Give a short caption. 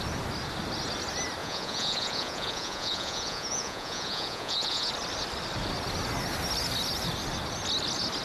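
Outdoor nature ambience: a continuous high chirping chorus.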